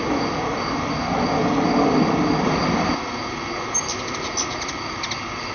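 Insects trilling steadily under a low rumble that is loudest about one and a half to two and a half seconds in and stops about three seconds in. Near the end, a quick run of sharp, high hummingbird chips.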